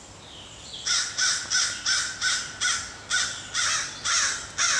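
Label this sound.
crow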